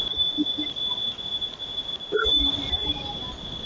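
A pause with almost no sound: faint room tone with a thin, steady high-pitched whine running through it, and a brief faint sound a little over two seconds in.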